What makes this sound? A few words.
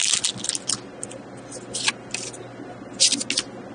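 card pack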